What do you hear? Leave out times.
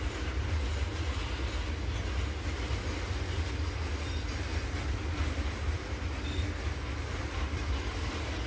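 Open box wagons of an Indian Railways goods train rolling past, a steady low rumble of steel wheels on the rails.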